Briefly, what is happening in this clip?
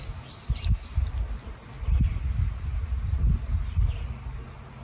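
Honey bee swarm in flight.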